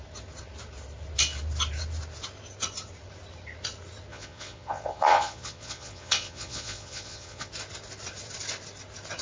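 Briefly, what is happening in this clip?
Scattered light metallic clinks and knocks of blacksmith's tongs and a forged steel railway-spike bottle opener against an anvil.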